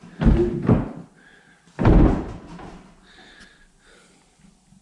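A 2015 Honda Accord's replacement door being swung and shut: a knock about half a second in, then a solid slam about two seconds in. The door closes cleanly, a sign that it sits well on the freshly tack-welded inner structure.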